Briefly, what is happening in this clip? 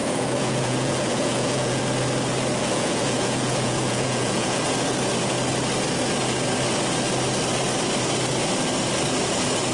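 Antonov An-38-100's twin Honeywell TPE331 turboprop engines at takeoff power, heard from inside the cabin through the takeoff roll and climb-out.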